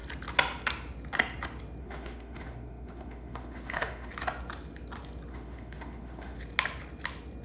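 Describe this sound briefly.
A Belgian Malinois chewing a beef rib bone, with irregular sharp cracks and crunches as his teeth work the bone.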